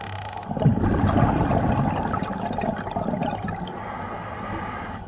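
Scuba diver exhaling through a regulator underwater: a rush of bubbles starts suddenly about half a second in and fades over the next two seconds.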